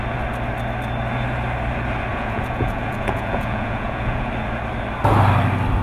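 Supercharged 6.2-litre HEMI V8 of a Dodge Charger SRT Hellcat running steadily at a cruise. About four and a half seconds in, the sound becomes suddenly louder as the car pulls away from behind.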